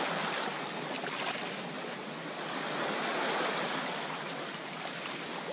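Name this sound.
sea water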